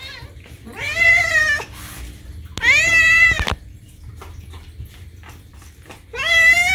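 Black-and-white kitten meowing loudly for food. There are three long meows, each rising and then falling in pitch, a second or more apart, with a faint shorter one at the start.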